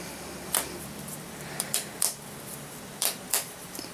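About six short, sharp clicks at irregular intervals, some in pairs, over a quiet room background.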